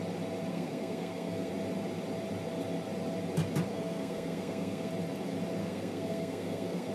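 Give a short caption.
A steady mechanical hum with a faint steady tone.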